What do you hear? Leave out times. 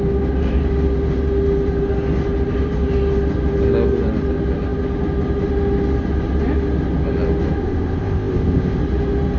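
Driverless Milan Metro Line 5 train running through a tunnel at speed, heard from the front of the car: a steady low rumble with a constant whine over it.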